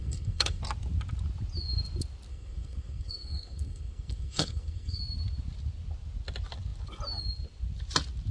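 Wind buffeting the microphone with a steady low rumble, while a bird repeats a short, high, falling call about every second and a half. A few sharp clicks and knocks come through now and then.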